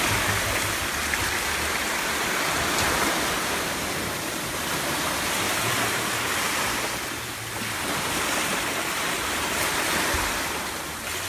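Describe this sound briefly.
Small waves washing onto a sandy beach.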